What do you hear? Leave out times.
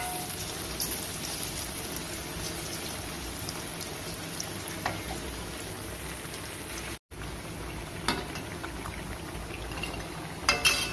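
Food frying in oil in an aluminium wok, a steady sizzle, with a few sharp clinks and scrapes of a metal spatula against the wok.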